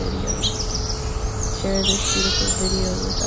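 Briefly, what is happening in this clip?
Birdsong: several birds chirping and trilling in quick repeated phrases, over a faint steady background of ambient noise.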